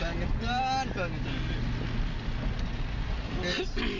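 Steady low drone of a car's engine and tyres heard inside the cabin. A man's voice, laughing or calling out, comes in the first second, and a short voice comes near the end.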